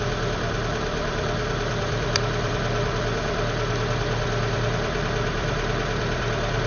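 A vehicle engine idling steadily, with one short click about two and a half seconds in.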